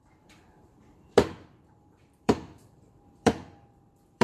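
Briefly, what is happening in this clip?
A metal bar jabbed down onto a swollen LiPo battery pack sitting in a bucket of water: five sharp strikes.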